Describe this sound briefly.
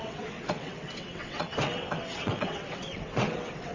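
A large butcher's knife chopping beef on a wooden tree-stump block: a string of sharp chops at uneven spacing, about ten of them, with market voices behind.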